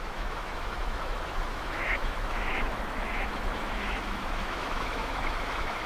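Steady rush of a flowing river, with a duck quacking faintly four times in a short series about one and a half seconds in.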